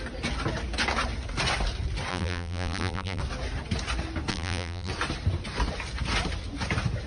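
Footsteps on a stone path, a soft knock every half second to second, with a bird calling now and then in the background.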